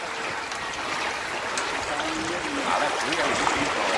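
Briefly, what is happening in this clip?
Lake water lapping and trickling against a moored boat and a wooden fishing platform: a steady, even wash of small waves.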